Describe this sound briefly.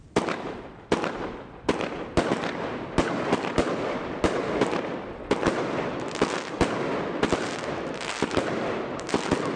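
A firework battery firing a fast run of aerial shots.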